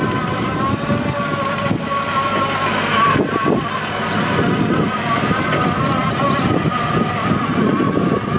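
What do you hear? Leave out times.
CAT 312 excavator's diesel engine running steadily, with a wavering high whine over its rumble.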